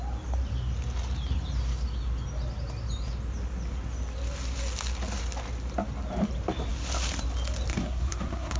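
Wooden beehive boxes knocking and scraping as they are lifted and stacked back onto the hive, mostly in the second half. Honeybees buzz around the open hive throughout.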